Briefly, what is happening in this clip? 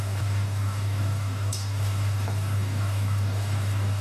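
Wooden spoon stirring and scraping a cream sauce and penne around a stainless steel frying pan.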